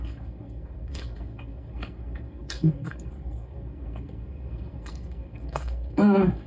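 A person chewing food, with soft wet mouth smacks and small clicks. There is a slightly louder smack just before three seconds in, and a brief voiced sound about six seconds in.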